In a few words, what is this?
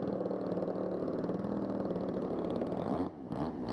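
model airplane engine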